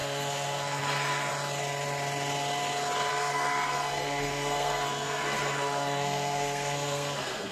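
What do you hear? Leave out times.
Stihl handheld leaf blower running at a steady pitch, blowing hedge clippings across a tarmac driveway.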